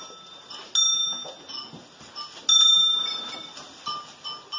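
A small bell worn by one of the stall animals, clanking as the animal moves while feeding. There are clear rings about a second in and again past the middle, each dying away over about a second, with lighter, shorter jingles near the end.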